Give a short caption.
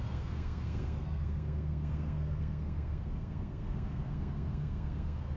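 Busy city road traffic: car and taxi engines running and idling in a steady low rumble.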